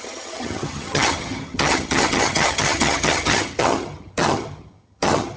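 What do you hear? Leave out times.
Semi-automatic gunfire: a fast string of about ten shots.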